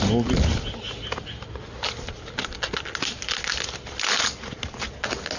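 Leaves and plant stems rustling and crackling in irregular bursts as undergrowth is pushed through and handled, with one louder crackling burst a little past the middle.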